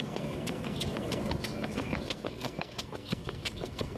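Footsteps of two people running, sharp uneven steps several a second over a steady low background noise.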